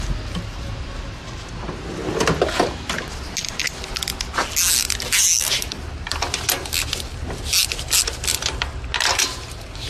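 Hand tools clinking and scraping, and a socket ratchet clicking as bolts are worked on a four-cylinder engine's valve cover, over a steady low hum.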